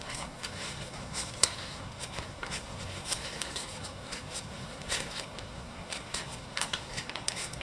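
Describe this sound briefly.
A sheet of origami paper being folded and creased by hand: scattered crisp ticks and crackles of the paper.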